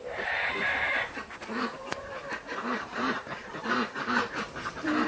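Hens calling: a harsh call in the first second, then a run of low clucks about two a second, and a longer drawn-out note near the end.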